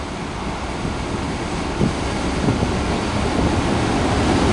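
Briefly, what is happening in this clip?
A DF11 diesel-electric locomotive hauling a passenger train slowly through a station.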